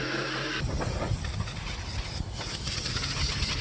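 Cordless jigsaw with a fine metal blade cutting through a van's sheet-metal roof, a steady motor tone under a harsh rasp. About a second in the sound changes to a steady, harsh hiss.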